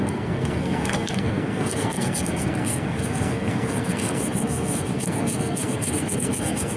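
Toothbrush bristles scrubbing a turtle's shell: a faint, quick scratching of many short strokes, which come faster in the second half.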